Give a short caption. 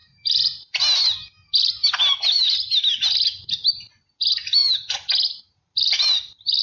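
A flock of house sparrows chirping, with many short, overlapping chirps repeated almost without pause.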